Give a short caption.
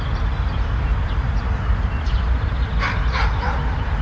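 Outdoor ambience with a steady low rumble and a few short, sharp animal calls.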